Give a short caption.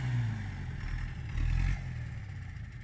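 LKT forestry skidder's diesel engine running hard under load as it works up a steep slope with logs on its rear, rising and falling in revs, with scattered clanks and cracks.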